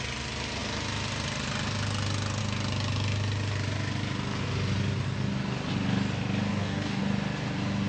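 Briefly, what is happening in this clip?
A small engine running steadily, its low hum slowly growing louder.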